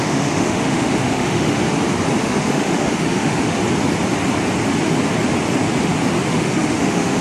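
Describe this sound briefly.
A mountain stream rushing steadily over rocks.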